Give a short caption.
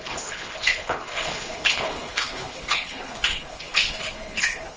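Close-miked chewing of fried pork with the mouth closed.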